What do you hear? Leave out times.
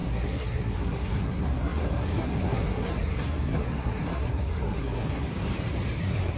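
Freight train of centerbeam flatcars and tank cars rolling past close by: steel wheels clattering and rumbling on the rails, with thin wheel squeal.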